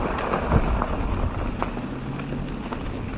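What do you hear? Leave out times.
Mountain bike tyres rolling fast over a loose gravel fire road, a steady crunching hiss, with wind rumbling on the action camera's microphone.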